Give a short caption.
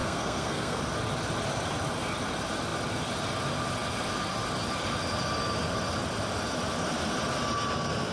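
Jet engines of a Delta Air Lines Airbus A330-300 running on its landing roll along the runway.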